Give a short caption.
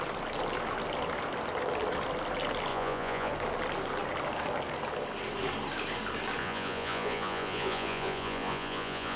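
Running water trickling steadily, with small drips and splashes.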